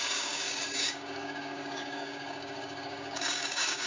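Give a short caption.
Ryobi benchtop band saw cutting sheet metal in four separate passes, each a loud, high-pitched hissing rasp. Between passes the saw's motor keeps running with a steady hum.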